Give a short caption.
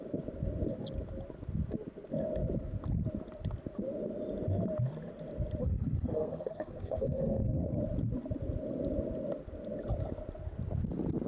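Muffled underwater sound from a camera held below the surface while snorkeling: water sloshing and rumbling against the submerged housing in irregular swells, with a wavering drone throughout.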